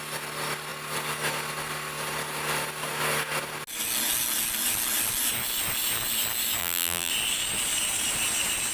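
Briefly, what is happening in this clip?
Handheld angle grinder with an abrasive disc grinding a steel rod end, a loud steady grinding hiss with a high whine.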